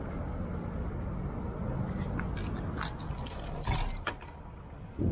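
Steady low road and wind rumble from a moving ride, with a quick run of sharp mechanical clicks and rattles around the middle. A louder rumble swells in near the end.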